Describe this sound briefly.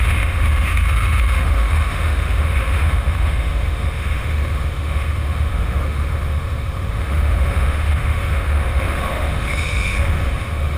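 Wind rushing over the microphone of a camera on a moving Yamaha XJ600 Diversion motorcycle, over a low rumble from the ride.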